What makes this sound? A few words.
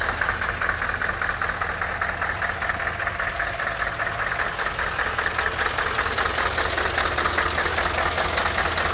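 truck engine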